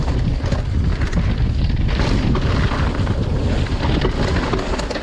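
Downhill mountain bike riding fast over a rough, rocky trail: wind buffeting the camera microphone over the low rumble of tyres on stones, with frequent small knocks and rattles from the bike taking hits.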